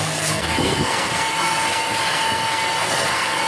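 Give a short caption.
Workshop machinery running steadily.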